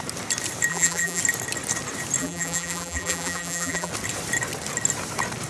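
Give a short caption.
A small bell on a little dog's harness jingling in a quick, steady rhythm as the dog trots, over footsteps on a gravelly dirt track.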